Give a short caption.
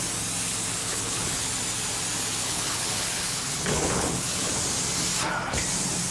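Carpet-cleaning extraction wand spraying hot water into the carpet and sucking it back up: a steady hiss and rush of air over a steady low machine hum.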